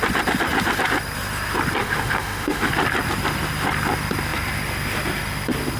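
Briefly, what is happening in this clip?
Feeder groundbait and coated fishing pellets shaken around in a bait bowl to mix them.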